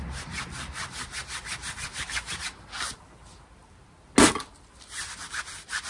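A cloth rag rubbed briskly up and down a steel Arctic Cat 400 ATV CV axle shaft, wiping it clean before a new boot goes on. It makes quick, even strokes, about five a second, with a pause and one sharp knock near the middle.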